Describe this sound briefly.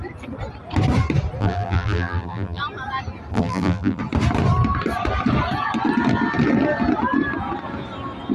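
Aerial fireworks bursting in a string of sharp bangs, mixed with the chatter and calls of a large crowd of onlookers.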